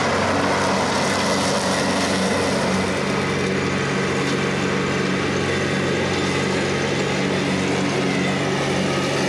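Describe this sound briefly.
TYM T264 compact tractor's diesel engine running at about 2,800 RPM, driving a 5-foot Phoenix finish mower through the 540 PTO while it cuts grass.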